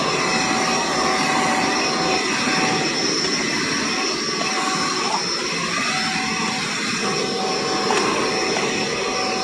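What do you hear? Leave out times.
Vacuum cleaner running steadily with a constant whine, its floor nozzle drawn over a hard laminate floor, with a few light clicks along the way.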